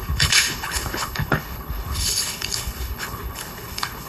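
Paper planner inserts rustling and being shuffled while they are fed into a six-hole punch, with a few sharp clicks and knocks, the loudest about half a second in.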